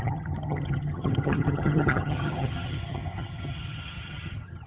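Scuba diver breathing on a regulator, heard underwater: irregular bubbling from an exhalation, then a steady hiss of air through the regulator on the next breath in, starting about two seconds in and stopping cleanly near the end.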